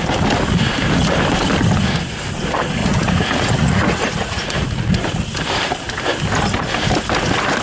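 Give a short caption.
Mountain bike riding down rock slabs.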